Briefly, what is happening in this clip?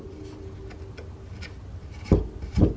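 Small blade scraping dried Gorilla Glue off a pine plug in a carved wooden decoy head.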